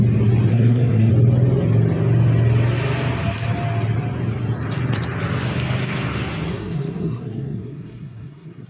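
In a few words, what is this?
vehicle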